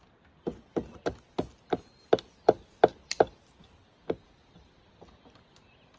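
Hammer driving a nail into a wooden beam: a run of about nine sharp strikes, roughly three a second and getting louder, then one more strike after a short pause.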